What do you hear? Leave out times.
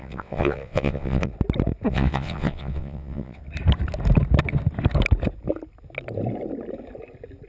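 Water sloshing and gurgling around an action camera held at the surface and dipped underwater, coming in uneven surges with occasional sharp knocks.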